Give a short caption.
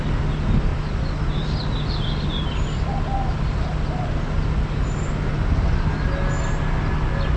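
Street ambience: a steady low traffic hum.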